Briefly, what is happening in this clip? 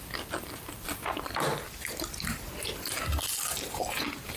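Close-miked eating: two people chewing and biting into fast food and noodles, a dense, irregular run of wet mouth clicks and crunches.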